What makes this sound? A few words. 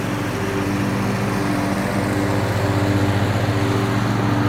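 lawn mower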